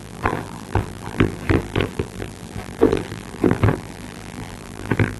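A baby's hands slapping a plastic high-chair tray and knocking rubber balls about: about a dozen irregular smacks over five seconds, the loudest about halfway, then they stop.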